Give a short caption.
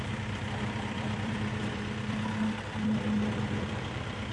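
Flatbed tow truck's engine running steadily while its bed is worked to load the vehicle.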